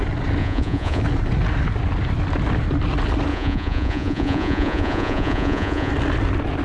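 Mountain bike riding down a dirt trail: wind rushing over the camera microphone and tyres rolling on the dirt, with a steady hum throughout.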